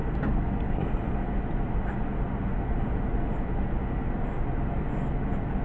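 Pencil drawing on paper: faint scratching of the lead over a steady background hiss, with a few light ticks.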